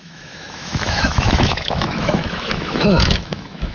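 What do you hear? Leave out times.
Rushing noise of water and wind on the microphone, with scattered knocks, while a hooked bass is fought out from under a submerged limb at the boat's side.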